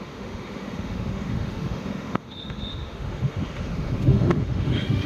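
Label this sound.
wind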